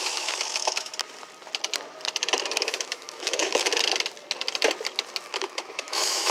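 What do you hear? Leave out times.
A hard plastic toy rattling and clattering as it is handled, with scattered knocks and clicks and two longer stretches of rapid rattling.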